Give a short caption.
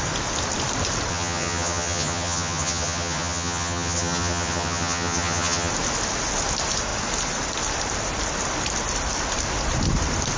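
Steady heavy rain with water pouring from overflowing gutters, with many sharp individual drop splashes. A single low thump.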